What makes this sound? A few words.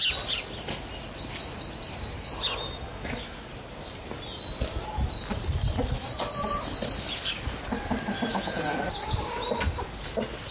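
chicken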